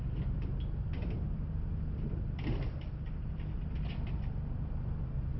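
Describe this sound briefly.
A large truck engine running steadily.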